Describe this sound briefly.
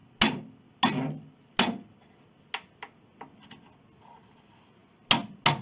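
Hammer driving a chisel to cut through a wooden board on an antique grand piano.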